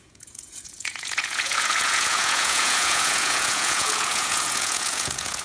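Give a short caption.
Chinese vermicelli deep-frying in hot oil.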